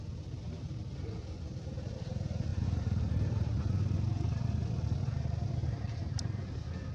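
A motor vehicle engine running close by: a low rumble that grows louder about two and a half seconds in and eases off near the end, with a sharp click near the end.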